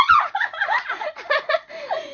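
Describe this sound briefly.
Two small dogs playing and wrestling on a bed.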